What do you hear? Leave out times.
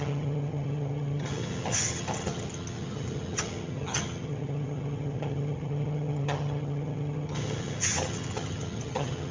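TC-1 computer-controlled jacquard loom working: a steady electrical hum under irregular mechanical clicks and knocks, a couple of them with a short hiss.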